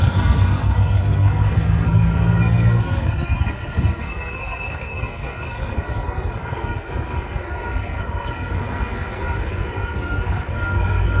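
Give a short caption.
Distant locomotive approaching a level crossing, under steady high ringing tones from the crossing's warning bells, with wind rumbling on the microphone.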